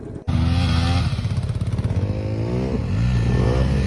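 Motorcycle engine revving, its pitch rising and falling again and again as the throttle is worked. It cuts in loud about half a second in, after a quieter engine hum.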